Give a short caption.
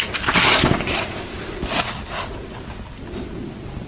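Textbook pages being handled and turned: papery rustling and scraping.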